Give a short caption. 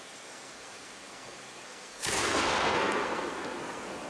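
Homemade firework shells going off.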